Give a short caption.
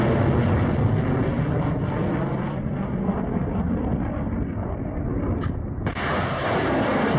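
Roar of missiles launching from Bastion coastal defence system launchers.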